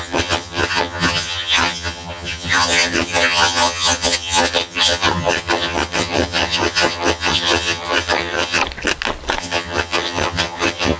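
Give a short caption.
Close-miked chewing and crunching of spicy enoki mushrooms in red sauce.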